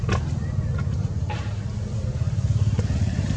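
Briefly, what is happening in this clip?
Steady low rumble of a running motor-vehicle engine, with a few short sharp clicks.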